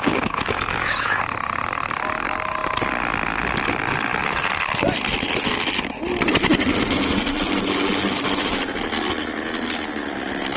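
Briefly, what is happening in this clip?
Motorised Lego toy train's electric motor and gears rattling steadily as it runs along plastic track, with a few short knocks.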